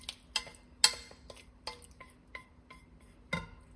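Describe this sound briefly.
Soup being poured from a glass pot into a ceramic bowl, with a run of sharp dish clinks.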